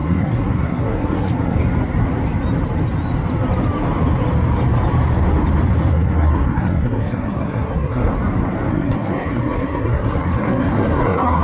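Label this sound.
background noise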